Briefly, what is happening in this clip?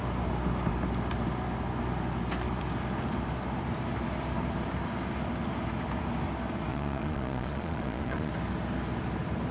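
JCB 3DX backhoe loader's diesel engine running steadily as the backhoe digs, with a few short knocks of the bucket working the ground.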